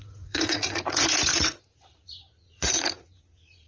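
Dried clam shells clinking and clattering against one another and the wooden boards as they are handled. There is a rattling run of clinks lasting about a second, starting about half a second in, then one short clatter near three seconds.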